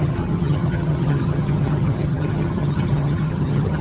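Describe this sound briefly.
Steady low rumble of a moving car heard inside the cabin: engine and road noise.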